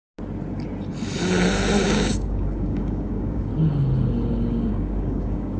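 A cat hisses once, sharply, about a second in, with low, rough growls coming and going afterwards. Defensive cat vocalizing during a first meeting with unfamiliar cats.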